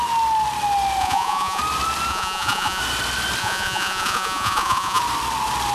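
Emergency vehicle siren in a slow wail: the tone falls, rises once about one and a half seconds in, falls again and cuts off near the end. Steady splashing of fountain jets runs underneath.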